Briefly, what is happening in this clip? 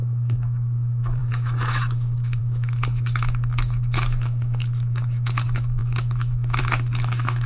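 Foil trading-card booster pack wrapper being crinkled and torn open.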